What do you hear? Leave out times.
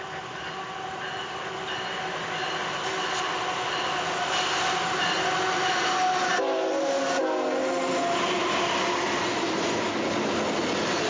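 Train horn sounding two long blasts of several tones at once as a train approaches.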